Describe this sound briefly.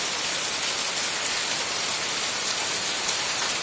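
Heavy rain pouring down steadily onto trees and foliage, an even, continuous hiss.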